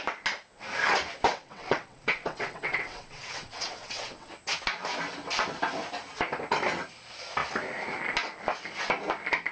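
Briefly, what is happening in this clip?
Hockey sticks clacking against a roller hockey puck and the floor in quick, irregular taps, with the puck sliding and rattling between strikes.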